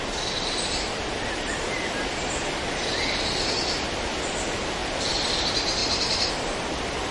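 Outdoor ambience of steady background hiss, with a high-pitched trill about a second long heard three times and a few faint short chirps.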